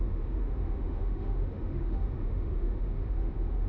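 Steady low engine and road rumble inside a moving Jeep's cabin.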